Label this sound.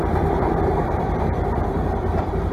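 forage harvester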